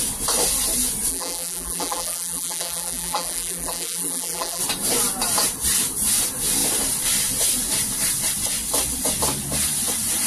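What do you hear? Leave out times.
A long metal ladle scraping and knocking against a wok as fried rice is stir-fried.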